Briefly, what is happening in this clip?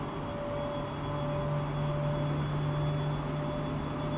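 Running sound of a JR 701-series electric multiple unit on the move, heard aboard motor car KuMoHa 701-5009 with its original, unrenewed VVVF inverter: a steady electric hum from the motors and inverter over the rumble of wheels on rail.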